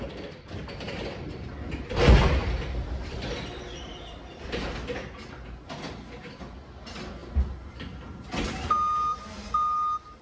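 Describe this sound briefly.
Forklift rattling and clanking as it rolls over the threshold into a truck trailer.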